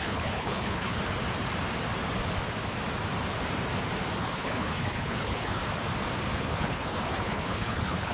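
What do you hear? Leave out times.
Rushing water: a loud, even rush that holds steady throughout.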